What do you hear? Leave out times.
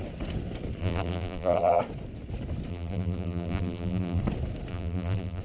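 Downhill mountain bike riding fast over a rocky dirt trail, heard from a helmet-mounted camera.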